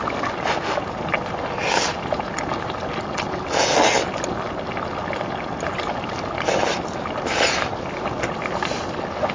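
Thin somen noodles slurped from a cup, four short slurps with the loudest about three and a half seconds in, over a steady hiss.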